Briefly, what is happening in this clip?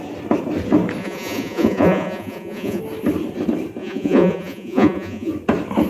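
Screwdriver and hands working on a plastic licence plate holder: irregular clicks and knocks of plastic, with a few louder taps spread through.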